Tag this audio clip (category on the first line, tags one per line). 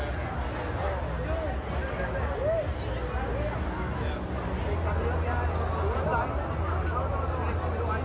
Soundscapes > Urban
ambience
cityscape
fieldrecording
temple
vietnam